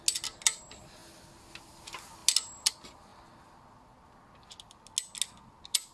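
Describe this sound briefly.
Sharp, irregular metal clicks and taps from a crank-bolt wrench turning the fixing bolt of a Campagnolo Super Record crankset.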